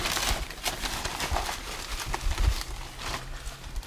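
A clear plastic zip bag rustling and crinkling as gloved hands pull it open and handle it, loudest in the first second, with scattered crackles after.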